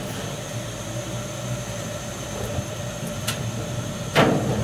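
Lynx natural gas grill burners running with a steady hiss and hum. A faint click about three and a half seconds in, then a short, louder thump just after, after which the sound stays somewhat louder.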